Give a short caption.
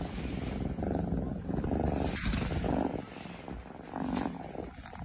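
An Oriental Shorthair kitten purring, faint and steady, with a couple of brief dips.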